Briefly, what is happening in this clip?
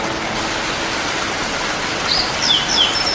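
Steady rain falling on a forest.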